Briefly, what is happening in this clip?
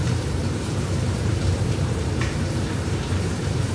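Food sizzling in a hot frying pan: a steady hiss with scattered small crackles and pops, over a low hum.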